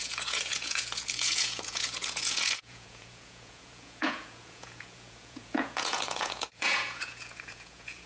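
Foil wrapper crinkling for about three seconds as it is peeled off a chocolate egg. Then comes a single sharp crack, and later a run of clicks and crinkles ending in a sharp click, as the chocolate shell is broken and the plastic toy capsule inside is pulled open.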